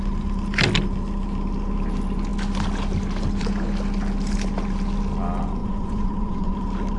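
Honda outboard motor running steadily at trolling speed, an even hum, with a single sharp click about a second in.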